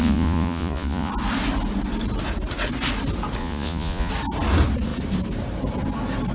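Insects trilling steadily in one continuous high-pitched band.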